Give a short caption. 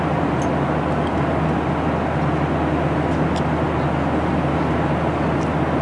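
Steady cabin noise of a Boeing 737-800 airliner in cruise: a constant rush of airflow and engine hum, with a few faint ticks.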